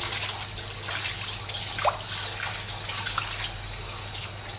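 Kitchen tap running into a metal wok as it is rinsed, water splashing and trickling in the pan.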